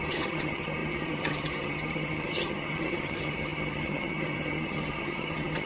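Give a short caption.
Light clicks and rubbing from small objects being handled over a steady hum.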